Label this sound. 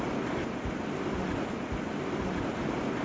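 stream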